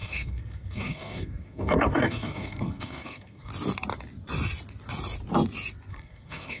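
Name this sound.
spray can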